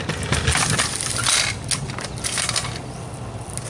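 Crunching and crackling of a kick scooter's wheels and feet over dry leaf litter and dirt: a quick run of crackles, loudest about one and a half seconds in, thinning out near the end.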